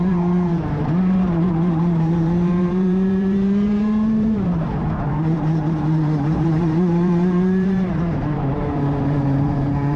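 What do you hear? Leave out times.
Rotax DD2 125cc two-stroke kart engine at race pace, heard on board.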